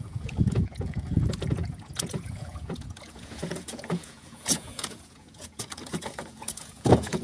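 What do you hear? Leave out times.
Sea water sloshing against a small outrigger boat's hull, with irregular knocks and clatters of hand-line fishing gear against the boat and low rumbling surges.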